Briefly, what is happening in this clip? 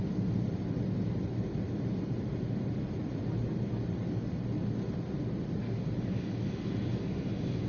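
Steady airliner cabin noise on the descent to landing.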